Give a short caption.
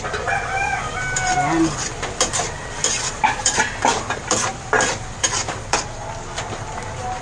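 Chickens clucking and crowing in the background over a low steady hum.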